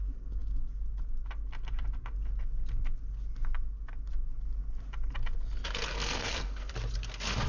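Gloved hand spreading and patting fine seed-starting soil over sown leek seeds in a plastic tray: a run of light, irregular crackly ticks and rustles, with two louder rustling brushes about six and seven and a half seconds in.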